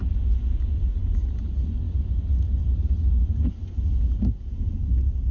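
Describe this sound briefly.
Car driving on a wet road, heard from inside the cabin: a steady deep rumble of road and engine noise.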